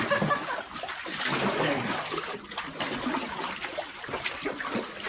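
Kayak paddle blades stroking through calm water: splashing and trickling as the blades dip and lift, with sharper splashes near the start and about one and a half seconds in.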